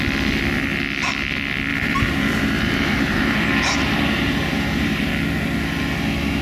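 Rotax 277 single-cylinder two-stroke engine of an Earthstar Laughing Gull ultralight running steadily, heard at a distance as the aircraft rolls away. Two short sharp sounds cut in, about a second in and about three and a half seconds in.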